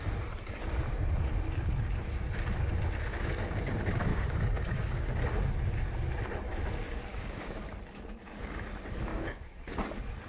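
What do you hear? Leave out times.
Mountain bike ridden fast down a dirt trail: a continuous rush of wind buffeting the action camera's microphone, mixed with tyre noise and the bike rattling, with a few brief dips.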